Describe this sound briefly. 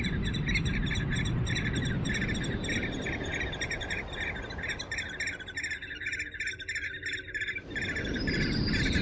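Falconet calling.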